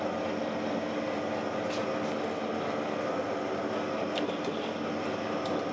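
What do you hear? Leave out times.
Gear hobbing machine running steadily, its module 3.25 hob spinning while it is fed slowly in toward the gear blank; the gear train gives a steady whine made of several held tones.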